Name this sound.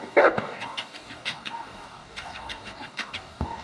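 dog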